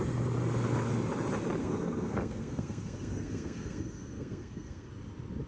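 ATR 72-600 twin-turboprop airliner on its takeoff roll, its engines and propellers making a low steady drone over a noisy rush. The sound fades as the aircraft pulls away down the runway.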